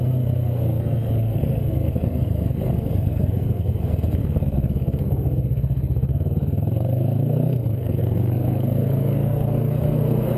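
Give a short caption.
Yamaha X-Max 250 scooter's single-cylinder four-stroke engine running under way, its pitch dropping and rising again a few times as it slows and picks up speed.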